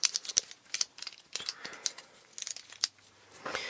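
Irregular light plastic clicks and taps from a small plastic mini tripod being handled as its legs are folded together. Most of the clicks fall in the first three seconds.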